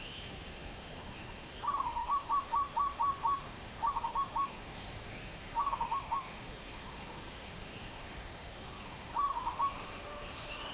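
Outdoor ambience of a steady, high-pitched insect chorus, like crickets, with a bird calling several times in quick runs of repeated short notes.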